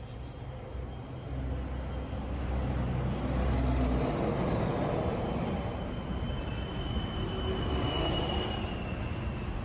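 Low rumble of a passing vehicle, swelling to its loudest about four seconds in and then holding steady, with a faint thin high whine later on.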